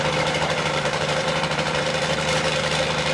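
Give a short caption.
Engine-driven water pump of a small gold-mining operation running steadily at constant speed.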